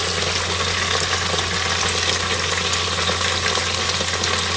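Battered chicken wings deep-frying in a stainless steel pan of hot oil: a steady sizzle with fine crackling.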